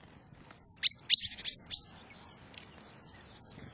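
Small songbird calling: a quick run of about five sharp, high chirps about half a second in, followed by a few fainter chirps.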